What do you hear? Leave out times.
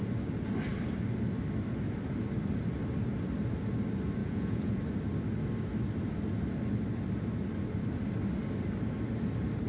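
Steady cabin noise of a Boeing 787-9 in flight, heard from a window seat: an even, unchanging low hum of engines and airflow.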